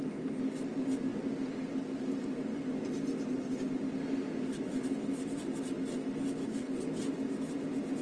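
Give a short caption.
Soft scratchy strokes of a long flat oil-painting brush dragging paint across a linen panel.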